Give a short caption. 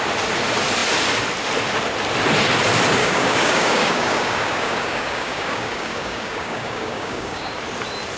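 Ocean surf breaking against shoreline rocks: a continuous wash of water that swells and falls with each wave.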